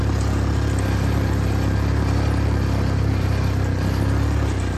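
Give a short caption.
An engine running at a steady speed, a loud low drone with rattling and clatter over it.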